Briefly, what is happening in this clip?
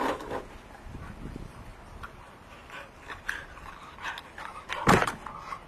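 A dog panting as it trots up.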